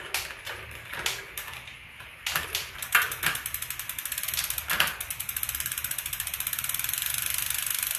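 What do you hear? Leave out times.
Bicycle rear wheel spinning with its freehub ratchet ticking rapidly and the chain running over the cassette and rear derailleur, with several louder clicks along the way.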